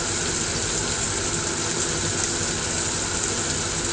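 Onion-tomato masala frying in oil in a kadhai: a steady, even sizzle.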